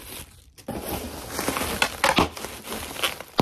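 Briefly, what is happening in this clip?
Plastic bubble wrap crinkling as it is squeezed and pulled in the hands, with several sharp pops.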